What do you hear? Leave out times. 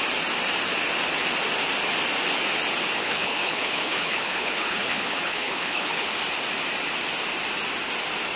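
Heavy rain falling steadily on leaves and puddled muddy ground: a constant, even hiss.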